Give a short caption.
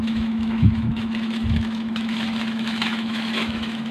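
Scattered clicks, knocks and rustling from handling parts while setting up a TV, over a steady low hum.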